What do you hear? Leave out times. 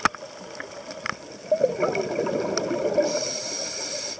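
Scuba diver breathing through a regulator underwater.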